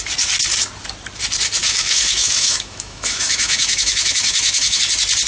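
A toothbrush scrubbing a wood-mounted rubber stamp to loosen surface dirt and dust, in quick back-and-forth strokes. The scrubbing comes in three spells with two brief pauses.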